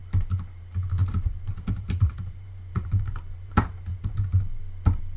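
Typing on a computer keyboard: irregular key clicks, a few to several a second, over a steady low hum.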